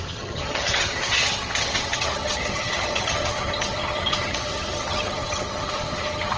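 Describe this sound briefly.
Tap water running from a kitchen faucet into a plastic mixing bowl to fill an ice bath, with scattered clicks and knocks.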